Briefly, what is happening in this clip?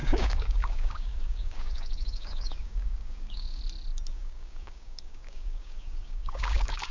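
Steady low rumbling noise on the microphone.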